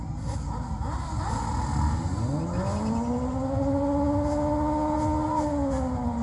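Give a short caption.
A parade vehicle's engine revving.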